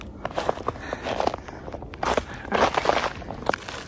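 Footsteps of a person in boots walking on a snowy trail, pressing into snow and wet leaf litter, in an uneven series of steps.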